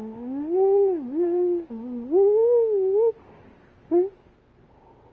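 A child humming a wandering tune with her mouth closed, the pitch gliding smoothly up and down for about three and a half seconds. One short hum follows about a second later.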